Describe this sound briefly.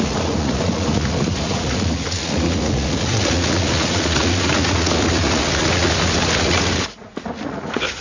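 Thunderstorm.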